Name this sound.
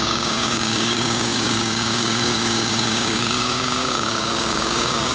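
RC nitro engine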